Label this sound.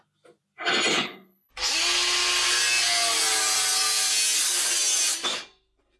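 angle grinder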